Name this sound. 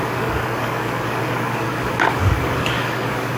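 room tone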